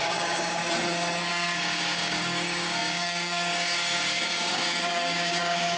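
Sainsmart 3018-PROVer desktop CNC router's spindle motor running as it carves a wooden log slice. The machine gives a steady hum, with the pitch of its tones shifting every couple of seconds as the cutting moves change.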